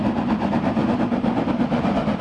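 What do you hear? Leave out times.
LSWR S15 4-6-0 steam locomotive No. 506 working past under power, its exhaust and running gear a steady loud sound.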